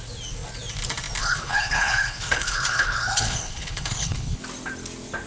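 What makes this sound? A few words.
rooster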